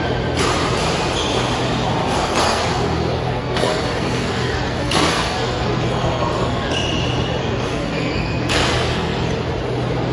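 Badminton rackets striking a shuttlecock in a rally: about five sharp cracks a second or two apart, the last after a longer gap, with short high squeaks of shoes on the court floor. A steady low hum runs underneath.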